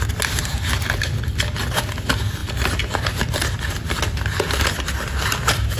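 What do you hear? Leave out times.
Cardboard toy box and its plastic insert being opened and handled: rustling and crinkling with many small clicks.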